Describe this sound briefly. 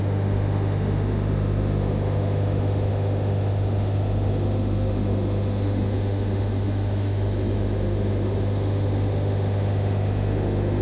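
Steady mains-powered buzz of aquarium equipment, most likely the air pump driving the bubble stream: an even, unchanging hum with a low fundamental and many overtones.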